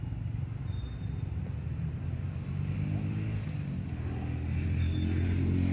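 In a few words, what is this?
motorcycle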